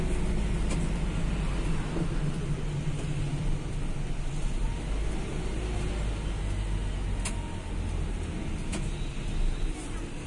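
Bus running on the road: a steady engine and road rumble, with a few sharp clicks.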